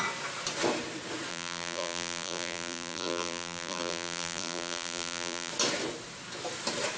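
Metal spatula scraping and knocking against a wok as Chinese kale and minced pork are stir-fried, a stroke every half second to second, over a steady sizzle of frying.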